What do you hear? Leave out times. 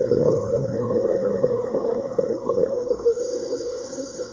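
Scuba diver breathing through a regulator, heard underwater through the camera housing.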